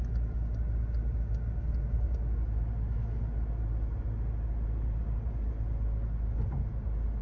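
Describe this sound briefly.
Car driving on an open road, its tyres and engine making a steady low rumble.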